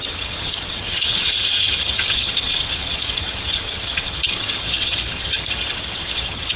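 Meat frying in a metal camping frying pan, a faint sizzle with scattered sharp pops and crackles as it is turned with a wooden spatula.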